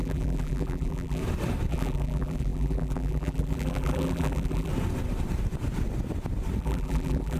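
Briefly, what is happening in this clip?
Steady low rumble of a boat under way with wind on the microphone. Over it, horn blasts.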